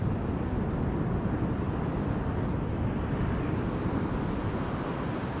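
Steady rush of breaking ocean surf, with wind rumbling on the microphone.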